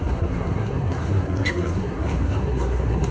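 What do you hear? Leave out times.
Close-up mouth sounds of a person eating chicken rice by hand: chewing with scattered soft, wet clicks, over a steady low hum.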